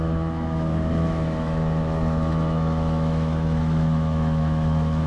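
A motor running steadily at a constant speed, a loud even hum with no change in pitch.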